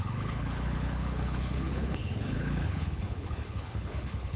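Motor scooter engine running under way, its pitch rising twice as it speeds up and then settling to a steadier hum about three seconds in.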